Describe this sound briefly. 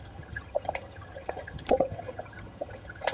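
Swimming-pool water heard underwater through a submerged camera.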